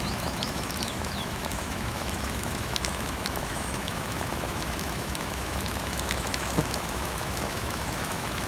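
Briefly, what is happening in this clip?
Steady rain falling.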